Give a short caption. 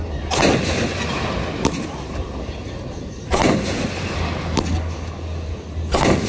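Aerial firework shells going off.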